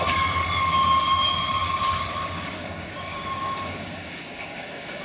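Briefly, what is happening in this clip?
Romanian class 64 (LDE 2100) diesel-electric locomotive passing with a passenger train, sounding its multi-tone horn. The horn drops slightly in pitch as the locomotive goes by, over the engine's low rumble and the clatter of the coaches' wheels over the rail joints.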